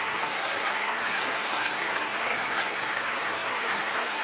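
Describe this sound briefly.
Concert hall audience applauding steadily after an orchestral performance.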